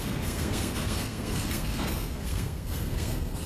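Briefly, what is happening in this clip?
Loaded container flat wagons of a freight train rolling past, their wheels clacking over the rail joints again and again over a heavy, steady rumble.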